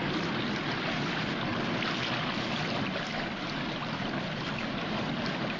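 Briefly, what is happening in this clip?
Tidal water washing and rushing over mudflats as the flood tide comes into the river estuary: a steady wash of moving water.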